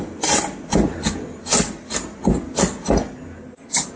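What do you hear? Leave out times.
Chef's knife chopping garlic on a wooden cutting board.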